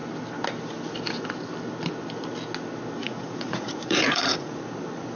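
A hard plastic clamshell processor package being handled and pried open: a few faint sharp clicks, then a louder plastic crackle about four seconds in.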